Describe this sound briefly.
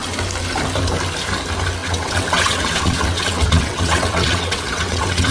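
Bath tap running full, water pouring into a bathtub as a steady rushing splash.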